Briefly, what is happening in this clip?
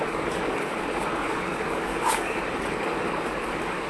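Cardboard tubes being handled and pushed together.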